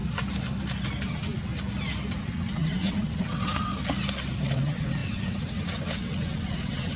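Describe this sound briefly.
Dry leaf litter crackling and rustling as baby macaques crawl and shift over it.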